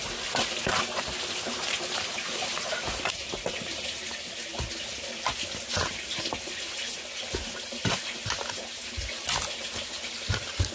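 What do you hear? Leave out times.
Steel shovel digging in dry, stony soil.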